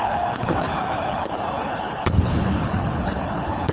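Fireworks display: aerial shells going off in about five sharp bangs, the loudest a little past the middle, over a steady background of noise.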